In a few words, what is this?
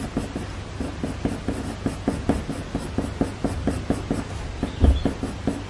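coloured pencil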